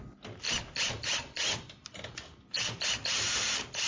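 Cordless drill driving an 11/32 socket on an extension to loosen a bolt: a string of short, stuttering bursts, then a steady run of about a second near the end.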